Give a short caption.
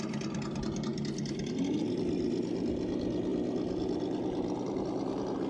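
Sense ESS-Dual engine sound simulator in an RC crawler playing a simulated engine through its speaker: idling.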